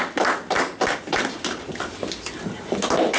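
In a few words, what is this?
clapping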